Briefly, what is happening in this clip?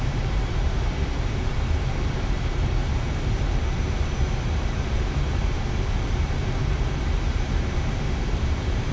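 Steady flight-deck noise of an Airbus A320 on final approach.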